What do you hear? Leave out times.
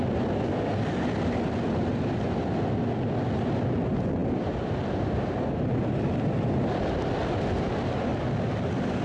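Steady, loud wind rushing over the microphone of a skydiver's camera under a newly opened parachute.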